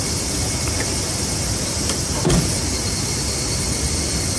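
A single sharp thump about halfway through, over a steady background hiss.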